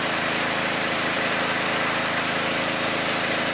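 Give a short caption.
Small-engine pressure washer running steadily while the jet from the wand hisses across wet asphalt.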